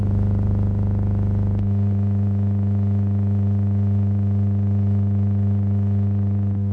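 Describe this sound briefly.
Steady electrical hum made of a low buzzing tone and its evenly spaced overtones, with no other sound. The film is a 1919 silent newsreel, so this is transfer hum, not recorded sound. The mix of tones shifts slightly a few times.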